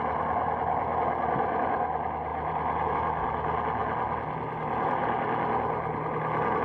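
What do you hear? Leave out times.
Boat engine running, heard underwater as a steady, muffled hum, with the wash of moving water.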